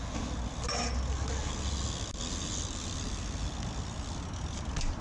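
BMX bike rolling over skatepark asphalt under a low steady rumble. A sharp metallic clack about half a second in, and a few lighter clicks near the end.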